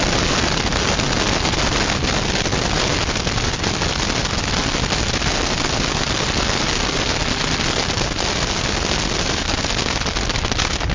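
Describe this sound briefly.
Loud, steady wind rush buffeting the microphone of a land speed race car slowing down under its deployed drag parachute after a top-speed run on a dry lakebed.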